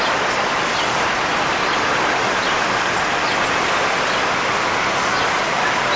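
Steady outdoor background noise: an even hiss with no distinct events standing out.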